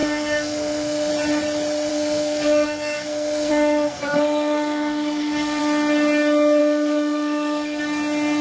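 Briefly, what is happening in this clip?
CNC router spindle running steadily with a constant high whine as its bit cuts into a wooden door panel.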